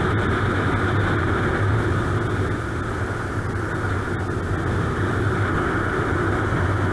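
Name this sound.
wind noise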